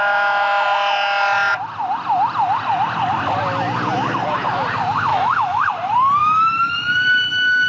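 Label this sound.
fire truck siren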